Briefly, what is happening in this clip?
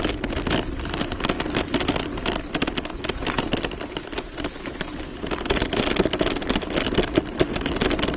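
Mountain bike riding down a muddy forest trail.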